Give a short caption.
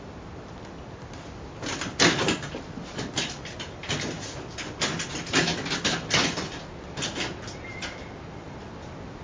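Hand truck loaded with a cardboard box being wheeled through a glass doorway.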